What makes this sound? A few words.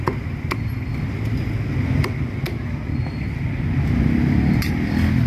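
street traffic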